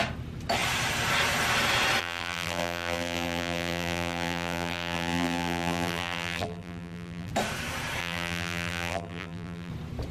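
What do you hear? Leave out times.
Steam-generator iron pressing fusible interfacing onto fabric.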